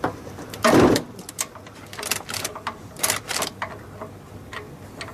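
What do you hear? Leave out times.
Socket ratchet wrench loosening a car's oil drain bolt: scattered ratchet clicks and small metal clinks.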